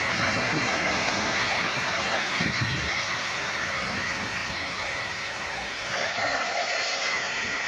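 A landslide: earth and rock sliding and pouring down a steep hillside in a continuous, steady rushing rumble.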